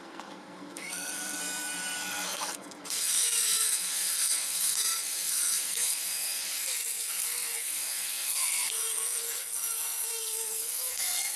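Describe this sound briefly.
A power tool working on metal in several runs: a short run.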